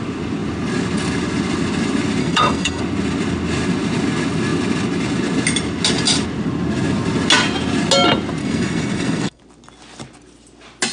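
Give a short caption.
Steady low whirring of a kitchen fan, with a few sharp clinks and knocks of a plate and utensils.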